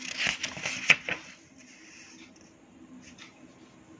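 A hand and pen brushing on a sheet of paper: a short rustle with a few light taps in the first second and a half, then only a faint low hum.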